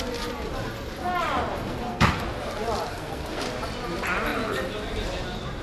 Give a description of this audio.
“Outdoor market on Friday in the square at the time of covid19” Soundwalk, Chapter CXXIII of Ascolto il tuo cuore, città. I listen to your heart, city. Friday, August 7th, 2020. Walking in the outdoor market at Piazza Madama Cristina, district of San Salvario, Turin four months and twenty-seven days after the first soundwalk (March 10th) during the night of closure by the law of all the public places due to the epidemic of COVID19. Start at 8:49 a.m., end at h. 9:04 a.m. duration of recording 15:15”, The entire path is associated with a synchronized GPS track recorded in the (kml, gpx, kmz) files downloadable here: